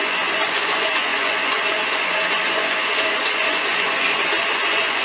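KitchenAid stand mixer running steadily, its beater mixing a thick pie-filling batter in the steel bowl, with a constant motor whine.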